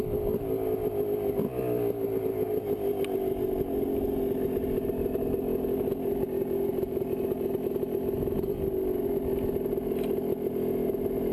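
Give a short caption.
2005 Yamaha YZ250 two-stroke single-cylinder dirt bike engine running at easy trail pace, its pitch repeatedly dropping and climbing again as the throttle is rolled off and back on and gears are changed.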